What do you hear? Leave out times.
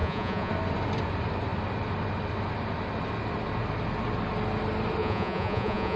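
Tractor and forage harvester engines running, heard from inside the tractor cab as a Krone BiG X forage harvester works alongside.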